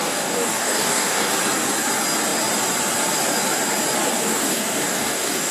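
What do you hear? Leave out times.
Steady whine and rush of a parked jet aircraft's turbine, with the chatter of a crowd of voices underneath.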